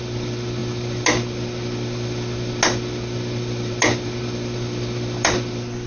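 Four sharp clicks about a second and a half apart, from controls on a CB radio being worked, over a steady low hum.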